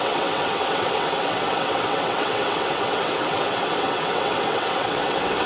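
Steady, even running noise of an Autoterm 4 kW diesel air heater, holding level with no change.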